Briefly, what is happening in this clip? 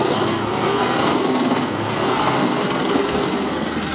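Large industrial wood chippers running while they are fed logs.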